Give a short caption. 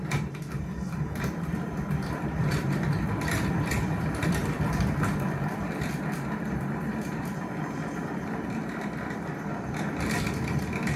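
Hand-cranked honey extractor being turned steadily. Its crank gears whir and rattle with many small clicks as the frame basket spins the honey out inside the metal drum.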